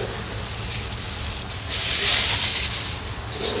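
A small glass cup scooping through dried barberries in a plastic bin: a dry rustle of the small berries, loudest about two seconds in, over a steady low rumble.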